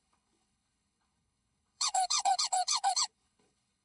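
Young pug puppy giving a quick run of about nine high-pitched squeaks, each rising and falling in pitch, starting about two seconds in and lasting just over a second.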